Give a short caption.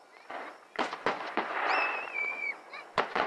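Aerial fireworks shells bursting.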